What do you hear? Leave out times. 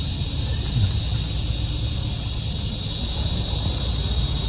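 Steady high-pitched insect chorus at dusk, an even shrill hiss, over a low steady rumble.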